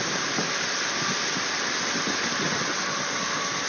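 Outboard motor of a Zodiac inflatable boat running at speed, under a steady rush of wind and churning wake water, with irregular wind buffeting on the microphone.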